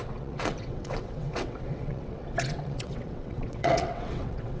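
Close-up mouth sounds of a man tasting wine with a mouthful of food: a run of short, wet clicks and lip smacks as the wine is worked around the mouth. A louder one comes just before four seconds in.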